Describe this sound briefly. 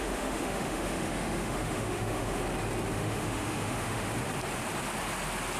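Heavy rain pelting the ground and station platform, with two V/Line N class diesel-electric locomotives running light past underneath it.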